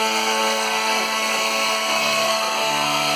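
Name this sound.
router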